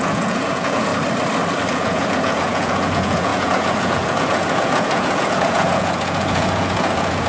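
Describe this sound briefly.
Kubota tracked rice combine harvester's diesel engine and harvesting machinery running steadily while cutting, a low, even hum with a steady whine above it.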